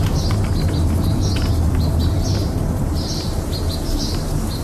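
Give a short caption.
Small birds chirping and singing without pause, with scattered computer-keyboard typing clicks over a steady low hum.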